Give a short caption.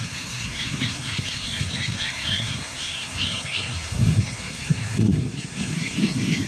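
Rhinos snorting and grunting in irregular low bursts, with small birds chirping high and busily behind them.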